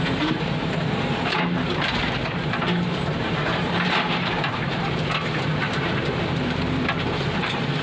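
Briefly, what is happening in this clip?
JCB backhoe loader's diesel engine running steadily under hydraulic load, heard from the cab, as the backhoe bucket digs through brick demolition rubble. Five sharp knocks of the bucket striking the bricks stand out.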